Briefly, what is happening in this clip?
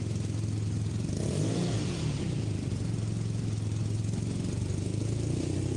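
BMW R nineT Scrambler's 1170 cc boxer twin idling through its twin stacked silencers.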